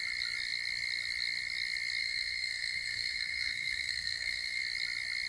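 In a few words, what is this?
throttle beep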